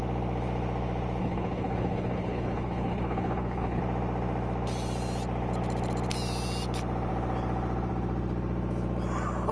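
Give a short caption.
A boat's engine running steadily at a constant, even hum.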